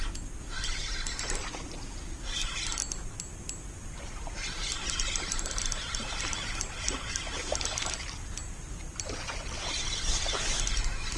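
Spinning reel being cranked in several spells with a fine rapid clicking, as a lure is retrieved across the water, over a steady low rumble.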